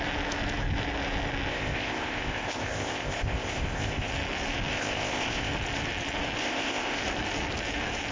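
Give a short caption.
Steady road noise of a bicycle ride on an asphalt path: tyres rolling and the bike lightly rattling, with wind rumbling on the microphone in uneven gusts.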